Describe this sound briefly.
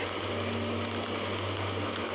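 Backpacking canister gas stove burning under a small cook pot: a steady roaring hiss with a low hum beneath.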